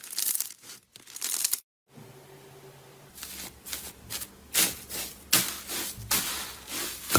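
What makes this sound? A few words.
slime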